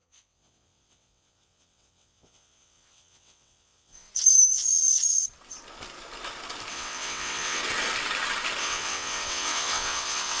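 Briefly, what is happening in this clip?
1920s Bing live-steam tin toy locomotive.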